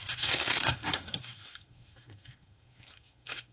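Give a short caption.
A deck of tarot cards being shuffled by hand.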